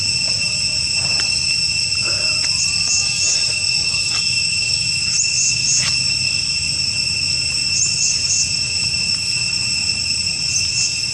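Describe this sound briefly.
Steady chorus of insects: a continuous high-pitched ringing on several pitches.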